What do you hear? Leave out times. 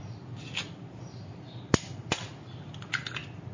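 Raw eggs being cracked one after another with a metal spoon over a ceramic bowl: sharp taps and cracks of shell scattered irregularly throughout, over a low steady hum.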